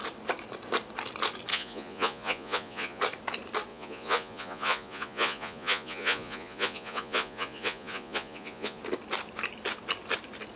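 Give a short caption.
Wet chewing, biting and crunching of bibimbap made with young-radish (yeolmu) kimchi and of doenjang stew.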